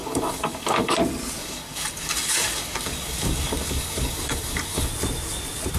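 Sharp metal clicks and knocks as a tool holder is fitted onto a mini lathe's tool post, followed by quieter handling and one more click partway through.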